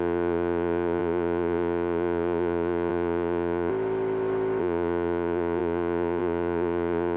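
High-pressure air compressor running steadily, a constant-pitch mechanical hum, while charging a small scuba cylinder.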